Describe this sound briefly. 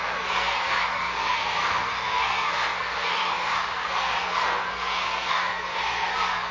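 A crowd of schoolchildren applauding and cheering, a dense, steady mass of clapping and voices lasting throughout.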